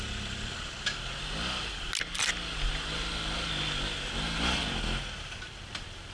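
BMW F800GS parallel-twin engine running as the motorcycle rides a dirt trail, the revs rising and falling about four and a half seconds in. Two sharp knocks a little over one and a half seconds in, with wind rushing on the microphone.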